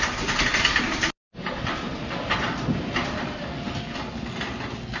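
Busy store ambience with a shopping cart rolling and rattling. The sound cuts out completely for a moment about a second in.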